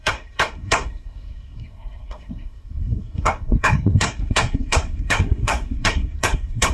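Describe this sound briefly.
Claw hammer driving nails into wooden boards.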